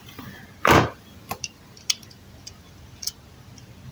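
Handling noises from a small diecast toy car and its clear plastic packaging. There is one louder knock about a second in, then faint clicks roughly every half second.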